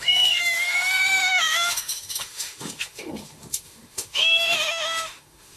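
Domestic cat meowing twice: a long meow of nearly two seconds that falls a little in pitch at its end, then a shorter meow about four seconds in.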